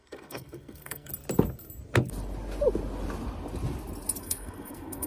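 Keys jangling as someone gets into a car, with a car door shutting with a thud about two seconds in; after it, small clicks and rattles inside the closed cabin over a low rumble.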